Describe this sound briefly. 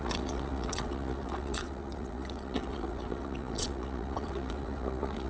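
Close-up chewing and crunching of crispy fried milkfish and rice eaten by hand, with scattered crisp mouth clicks. A steady low hum runs underneath.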